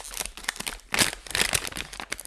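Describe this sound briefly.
Plastic ice cream wrappers crinkling and tearing open in several long bouts with quiet pauses between.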